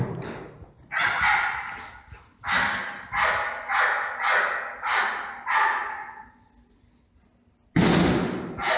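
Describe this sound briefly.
A dog barking repeatedly, about eleven barks.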